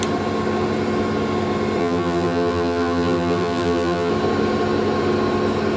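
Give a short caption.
Steady electrical or fan-like hum with hiss, holding several fixed tones at an even level.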